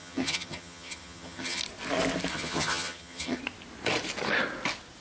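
Plastic component bags crinkling and cardboard game pieces rustling and clicking as a hand picks through a board game box, with a sharper knock a little after four seconds in.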